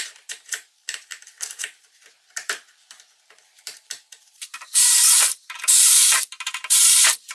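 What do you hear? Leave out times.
Cordless drill running in short bursts, its bit working on the fasteners of a metal door-top frame.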